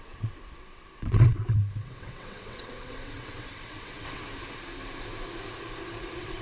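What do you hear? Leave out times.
Electric go-kart motor whining, its pitch rising and falling as the kart speeds up and slows through the corners, over low rumbling thumps from the kart.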